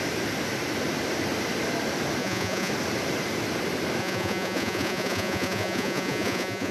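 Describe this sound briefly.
Teesta river in muddy flash flood, rushing in a steady, loud roar of water.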